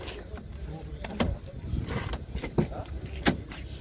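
The side window glass of a 1992 Opel hatchback being moved in its door, with a few sharp clicks and knocks over a low steady rumble.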